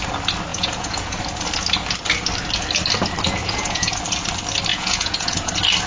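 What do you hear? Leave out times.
A gram-flour-coated spinach and chicken cutlet deep-frying in hot oil in a kadhai: a steady sizzle with many small crackles and spits.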